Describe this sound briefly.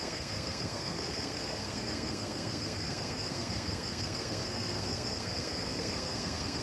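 Water splashing and trickling down the rocks of a rockery waterfall, a steady rushing noise with no change in level. A constant high-pitched hiss or drone sits above it.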